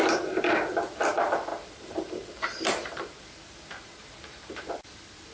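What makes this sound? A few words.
test probes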